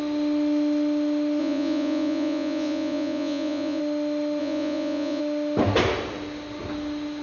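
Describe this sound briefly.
Moving-floor drive of a One2Feed feed hopper running: a steady mechanical hum.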